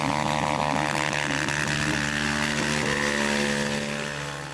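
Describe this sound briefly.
Supermoto motorcycle engine held at high revs during a rear-wheel burnout.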